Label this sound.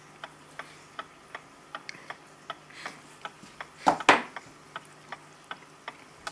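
clock movement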